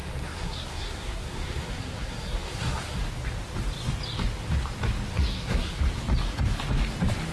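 Outdoor rural soundscape: a steady low rumble with faint, scattered bird calls. From about halfway through, an even series of thumps, about three a second, grows steadily louder.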